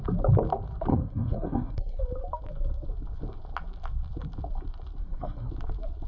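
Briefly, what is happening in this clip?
Water sloshing and gurgling, with many small clicks and knocks throughout.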